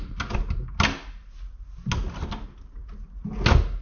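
A string of sharp wooden knocks and clunks as a newly assembled furniture unit is handled, about half a dozen of them, the loudest about a second in and near the end.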